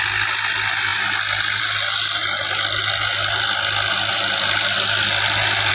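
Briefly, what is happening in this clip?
Tractor's diesel engine running under load while working a field, with the clatter of the implement.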